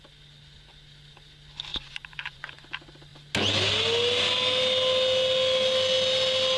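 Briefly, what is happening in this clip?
Hoover PurePower upright vacuum cleaner switched on after a few clicks.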